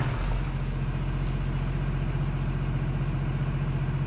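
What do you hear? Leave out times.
Crawler dozer's diesel engine working hard as the blade pushes over a tree.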